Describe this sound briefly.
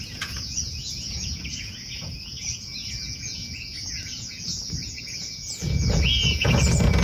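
Outdoor wildlife ambience: many birds chirping together over a steady high-pitched chorus.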